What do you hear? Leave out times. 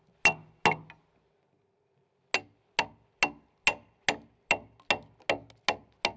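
Wood chisel being driven into a log with blows from the back of an axe, cutting the cog of a Scandinavian saddle-notch corner joint: sharp knocks with a metallic clink.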